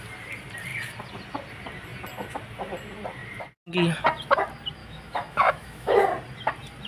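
Chickens clucking in short calls, mostly in the second half, over a low background. The sound cuts out completely for a moment about halfway.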